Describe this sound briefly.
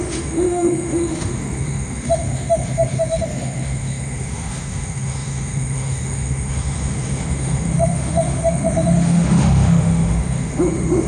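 A night animal calling in short runs of quick repeated notes, several times, some runs higher-pitched and some lower, over a steady low rumble.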